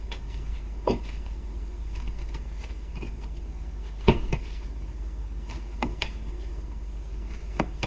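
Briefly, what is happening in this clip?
Carving knife cutting basswood by hand.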